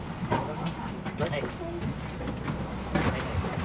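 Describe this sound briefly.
City bus heard from inside the cabin: the engine runs with a steady low hum under road noise, with clicking and rattling from the cabin.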